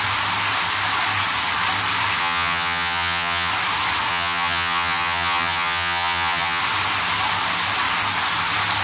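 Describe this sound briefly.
Handheld shower head spraying into a partly filled bathtub: a steady hiss of water splashing onto the bath water as the tub fills.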